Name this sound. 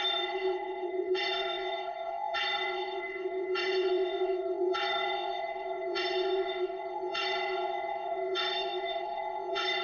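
church bell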